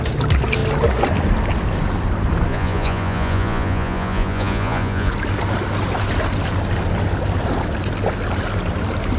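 Waterside ambience: small waves lapping and washing over the rocks of the shoreline over a steady low rumble.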